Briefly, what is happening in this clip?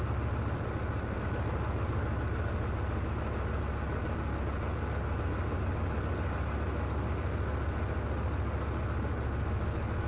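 Leopard 1 tank's V10 diesel engine running steadily, heard from on top of the turret.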